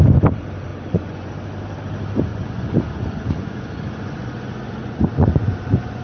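Wind buffeting the microphone in irregular gusts, strongest at the start and again about four and a half seconds in, over the low steady rumble of a vehicle driving slowly.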